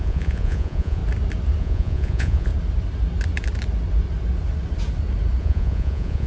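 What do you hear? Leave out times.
Steady low rumble of a ferry's engines, heard inside the ship.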